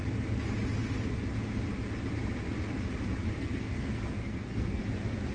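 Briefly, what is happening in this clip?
Combine harvester running steadily.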